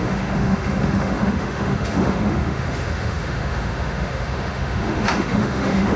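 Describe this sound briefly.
Hitachi Zaxis tracked excavator's diesel engine running steadily under load, with a held low hum, as it works debris in the river. A few sharp metallic clanks and knocks from the machine stand out over the engine.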